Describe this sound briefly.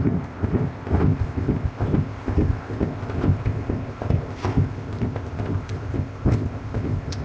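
A honey extractor's drum spinning at speed.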